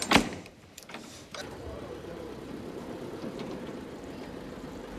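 A single sharp knock about half a second in, then a steady low rumble.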